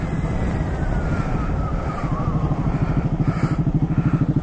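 Motorcycle engine running as the bike is ridden; about halfway through, its note settles into an even, rapid throb.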